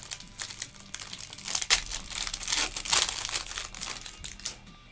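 Clear plastic trading-card pack wrapper crinkling and rustling in the hands as a pack of football cards is opened and the cards are slid out. The crackling comes in irregular spurts and dies down near the end.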